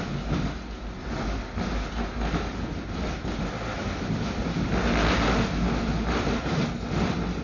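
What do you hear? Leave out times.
Tram running along its line, heard from inside the empty car.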